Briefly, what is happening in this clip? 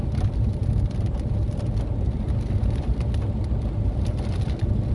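Steady road noise of a Mazda 3 driving on a rain-wet road, heard from inside the car: a low rumble of tyres and engine.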